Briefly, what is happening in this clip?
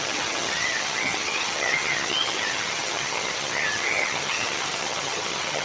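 Steady rushing of waterfall water.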